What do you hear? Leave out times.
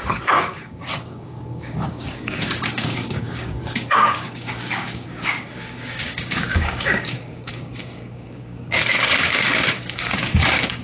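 Pomeranian yapping.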